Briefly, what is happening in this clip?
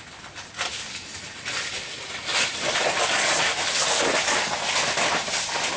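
Stiff clear PVC dress rustling and crinkling as it is handled and pulled on, arms pushed through the plastic sleeves.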